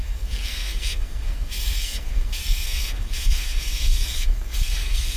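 Aerosol can of chain spray hissing onto a motorcycle's drive chain in about seven short squirts, each half a second to a second long, with brief pauses between them as the wheel is turned.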